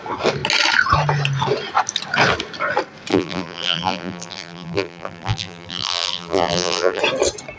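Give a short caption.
Crisp fried aloo papad (potato wafer) being snapped by hand, bitten and crunched while chewing.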